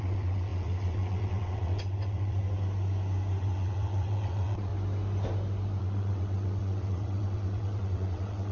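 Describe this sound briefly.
Dump truck diesel engine running steadily while the raised tipper bed unloads dirt and rock, with clusters of knocks and clatter from the falling rocks.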